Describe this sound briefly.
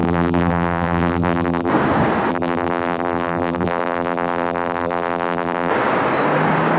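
Steady, even outdoor rushing noise of distant engines and traffic, with a few short, faint bird chirps scattered through it.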